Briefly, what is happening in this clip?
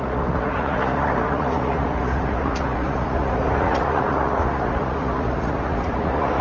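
Steady outdoor drone of running engines with a constant low hum, and indistinct, far-off voices that rise and fall from time to time.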